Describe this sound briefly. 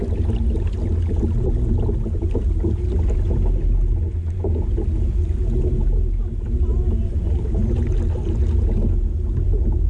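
Kayak under way on a lake: water moving along the hull.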